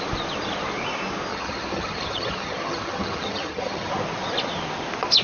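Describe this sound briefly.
Small bird calling: short, high, sharp chirps, some sliding down and some rising.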